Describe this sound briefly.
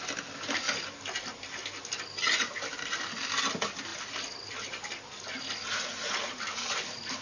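Small steel trowel scraping and scooping wet cement mortar, an uneven run of short scrapes and dabs.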